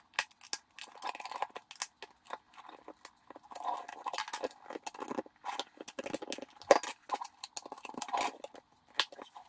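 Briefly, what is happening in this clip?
Plastic trim tools, a thin metal blade and a plastic card prying at the seam of a VW Golf Mk6 auto-dimming mirror's plastic housing: many irregular clicks, scrapes and creaks of plastic as the housing is worked open.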